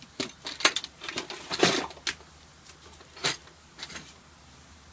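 Metal latches of an aluminium tool case clicking open and the case and tools inside knocking as it is opened: a handful of separate clicks and clacks.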